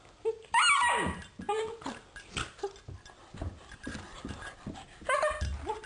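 A German shepherd puppy and a six-month-old dog play-fighting, with a loud high yelp about a second in, short yips and thumps after it, and another bark near the end.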